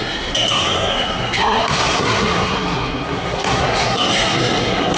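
Badminton rally: rackets striking the shuttlecock several times at irregular intervals, and court shoes squeaking in short high chirps, over background voices.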